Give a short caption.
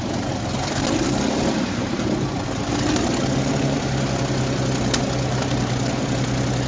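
Comet tank's Rolls-Royce Meteor V12 petrol engine running at a steady idle just after startup, its engine speed rising and falling slightly a few times.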